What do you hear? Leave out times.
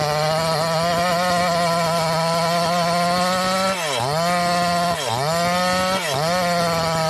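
Petrol chainsaw cutting into a tree stump.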